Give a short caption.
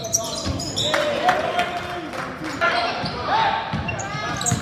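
Game sound from an indoor basketball court: a basketball bouncing on the hardwood floor among indistinct shouts and chatter from players and spectators, echoing in a large gym.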